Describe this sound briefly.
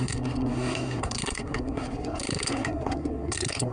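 Hand ratchet clicking in short strokes as bolts are tightened down, sharp irregular clicks over a steady low hum.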